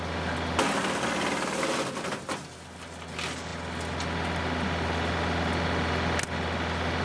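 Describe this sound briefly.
Frontier WC1105 PTO-driven wood chipper running off a John Deere 2038R compact tractor, with a steady drone. Wood cracks and splinters in bursts as limbs about 3 to 4 inches thick are fed in and chipped, and the drone dips briefly a few times while the machine chews through them.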